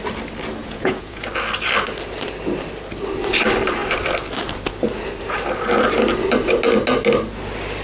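Scattered light clicks, clinks and rubbing of metal tools and machine parts being handled, with a sharper tap about half a second in and a quick cluster of clinks near the end; no motor is running.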